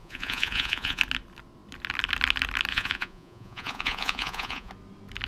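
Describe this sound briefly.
GK61 60% mechanical keyboard with lubed KTT Rose linear switches.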